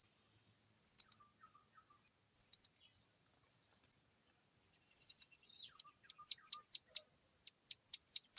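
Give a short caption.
Blue-crowned hanging parrot (serindit) giving short, high-pitched chirps.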